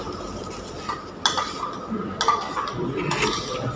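Cutlery and plates clinking at a dining table: about four short separate clinks, roughly a second apart, over low room noise.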